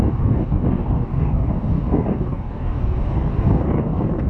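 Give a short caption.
Airflow buffeting the microphone of a camera on a selfie stick during a tandem paraglider flight, a loud, steady rushing with brief dips.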